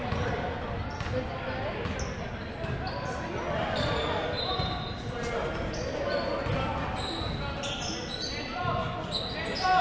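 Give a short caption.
Basketball game in a large gym: a basketball bouncing on the hardwood floor amid indistinct voices of players and onlookers, echoing in the hall.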